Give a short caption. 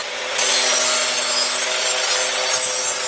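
Electric angle grinder running steadily with its disc pressed against a steel knife blade cut from a tractor disc plough, a harsh grinding hiss over the motor's whine.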